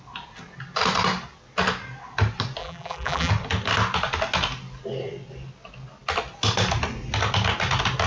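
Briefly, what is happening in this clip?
Typing on a computer keyboard in quick bursts of keystrokes.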